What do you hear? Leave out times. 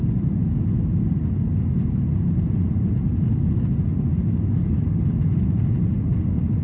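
Cabin noise of a Boeing 737-900ER in its initial climb just after liftoff: the steady, loud, low rumble of its CFM56-7B engines at takeoff thrust together with the rush of air over the fuselage, heard from inside the cabin.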